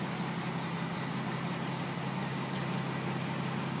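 Semi truck's diesel engine idling, a steady low hum that does not change.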